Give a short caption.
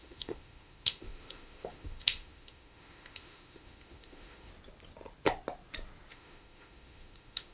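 A pit bull gnawing on a bone-shaped chew toy: irregular sharp clicks and crunches of teeth on the toy.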